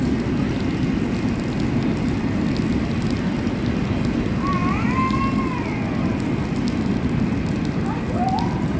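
Double-stack container cars of a freight train rolling past, a steady low rumble of wheels on rail.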